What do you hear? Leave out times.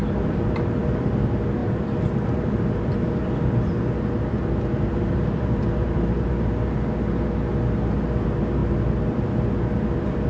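NJ Transit Bombardier bilevel commuter train coming to a stop.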